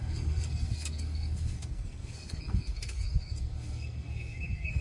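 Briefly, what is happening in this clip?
Wind buffeting the microphone with an uneven low rumble, while small birds chirp in quick repeated series. Scattered light clicks and taps come from hands working in the engine bay.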